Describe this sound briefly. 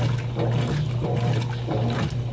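Consul 16 kg top-load washing machine agitating a heavy load of rugs: a steady motor hum under water sloshing and swishing in a quick, regular rhythm.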